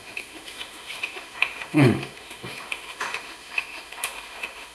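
Close-up chewing of a bite of breakfast burrito: wet mouth clicks and soft smacking ticks throughout. About two seconds in comes a loud, short voiced sound from the eater that falls in pitch.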